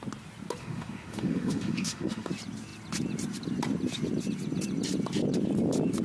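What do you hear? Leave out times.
Tennis rally: sharp pops of racket strikes and ball bounces on a hard court, with footsteps.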